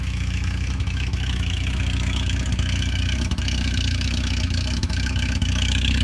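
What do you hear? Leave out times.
1990 Volvo 240's engine idling steadily, running on its own on the first start after a fuel tank replacement, with the fuel lines just refilled.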